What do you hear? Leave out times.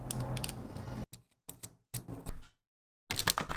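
Small hand tools (metal side cutters, sanding sticks, hobby knife, tweezers) being picked out of a clear plastic storage box and set down on a table: irregular clicks, knocks and rattles of metal and plastic, in separate bursts with short silences between.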